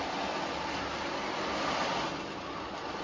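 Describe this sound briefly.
Meinl 22-inch sea drum.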